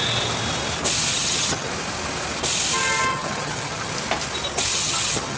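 Road traffic noise with vehicle horns tooting briefly at the start and again about three seconds in, plus several short bursts of hiss and a few faint knocks.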